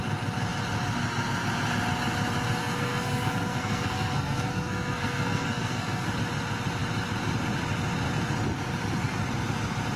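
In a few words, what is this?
truck engine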